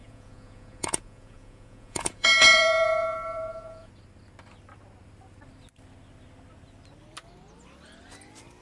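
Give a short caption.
Sharp snips and clicks as old fishing net is cut with pruning shears and a knife.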